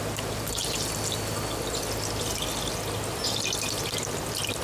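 Beef broth poured from a carton into the liquid already in a pressure cooker's pot: a faint splashing trickle that grows busier near the end.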